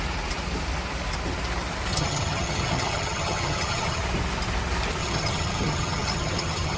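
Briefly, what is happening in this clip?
Steady low rumble of a vehicle's engine and road noise heard from inside the cabin while it drives slowly.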